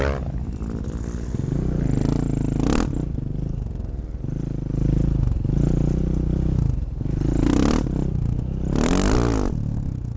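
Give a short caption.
2009 KTM 450 dirt bike's single-cylinder four-stroke engine, heard close up, revving hard in repeated surges and backing off as it is ridden over a rough dirt track, with rattling and scraping from the bumpy ground.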